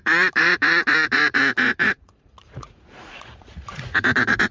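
Duck call blown by a hunter: a loud run of about ten quacks coming quicker toward the end, then a short, fast run of quacks near the end.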